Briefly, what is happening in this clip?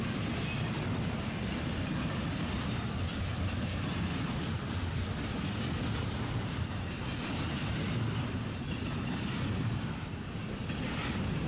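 Double-stack container freight cars rolling past close by.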